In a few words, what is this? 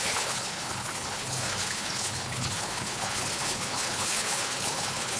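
rain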